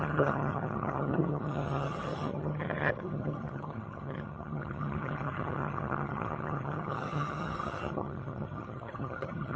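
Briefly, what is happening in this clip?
Scuba regulator breathing underwater.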